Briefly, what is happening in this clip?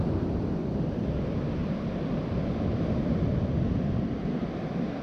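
Ocean surf close to the microphone: waves breaking and foamy water washing in and out, with wind rumbling on the microphone.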